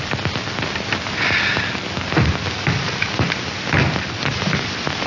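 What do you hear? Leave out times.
Hiss and crackle of an old film soundtrack.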